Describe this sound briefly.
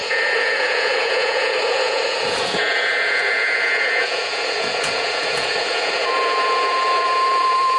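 NOAA Weather Radio weekly test through a Midland weather radio's speaker.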